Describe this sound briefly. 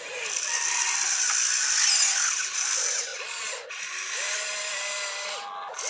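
Electric gear motors of a toy-scale RC excavator whirring and whining in spurts as the boom, arm and turret move, the pitch sliding up and down, with short pauses between moves.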